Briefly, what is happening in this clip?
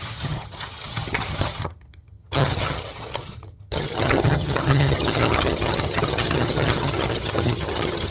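A loud, steady hiss that starts and stops abruptly several times.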